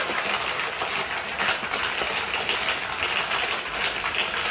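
Stainless-steel cocktail shaker shaken hard, ice rattling inside in a dense, continuous rattle.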